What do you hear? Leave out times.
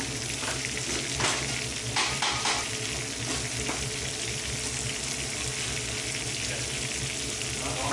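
Sliced onions, mushrooms and leek sizzling in melted butter in a pot as they are stirred, sweating for a fish stock.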